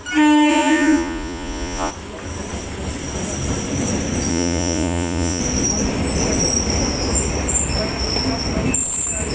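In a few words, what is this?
train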